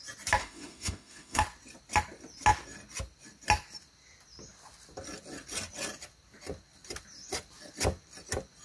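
Machete blade chopping at a thin wooden sapling pole: five sharp, loud strikes about a second apart, then lighter, quicker knocks and scraping as it trims the pole.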